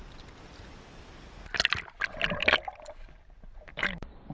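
Water splashing and sloshing around a GoPro as it goes under the pond's surface, with a couple of loud splashes. After that the sound turns muffled and gurgling, as heard from underwater.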